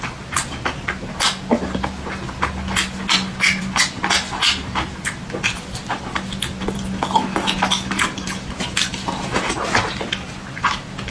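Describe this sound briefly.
Close-up wet chewing and lip-smacking of soft, fatty braised pork belly.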